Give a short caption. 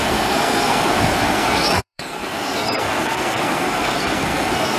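Sea waves and surf washing steadily.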